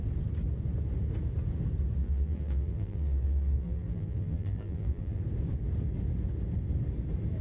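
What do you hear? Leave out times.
Steady low rumble of cabin noise inside a Boeing 747-8 airliner.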